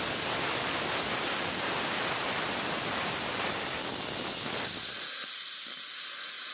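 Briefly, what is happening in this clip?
Hypertherm plasma cutter cutting through steel plate: a steady hiss of air and arc.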